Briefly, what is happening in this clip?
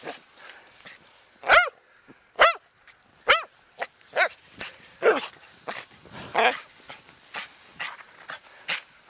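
A corgi-Labrador mix dog play-barking in the snow.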